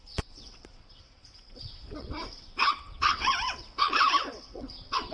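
Puppies yelping and barking in a string of short, high, wavering bursts from about two seconds in. A sharp click sounds near the start.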